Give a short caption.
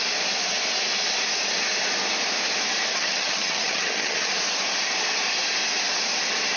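Airbus A380-841 jet engines (Rolls-Royce Trent 970) running, a steady loud roar with a high whine that holds even throughout.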